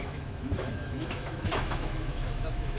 hagen, die unterste Trittstufe - trittstufe 1
warning of dangerous stair conditions when leaving the train
Hauptbahnhof, Deutschland